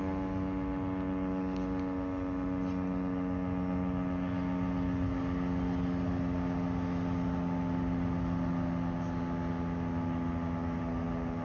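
Outdoor fire siren sounding a steady two-note chord at full pitch, the signal for a fire company call. It sags slightly in pitch and loudness near the end.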